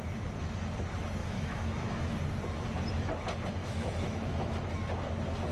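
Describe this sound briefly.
Freight train rolling past close by at low throttle as it drifts downgrade, autorack cars' wheels clicking over the rail joints with some squeal.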